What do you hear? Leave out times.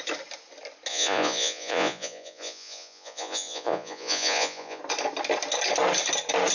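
Hand socket ratchet clicking in irregular short runs, with metal-on-metal clinks and clanks of the socket and handle against the steel bench vise as its screw and nut are tightened up during reassembly.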